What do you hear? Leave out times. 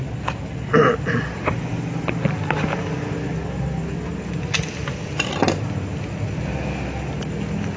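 Scattered short clicks and knocks from hands and a knife working a slaughtered rabbit's carcass and entrails, over a steady low hum.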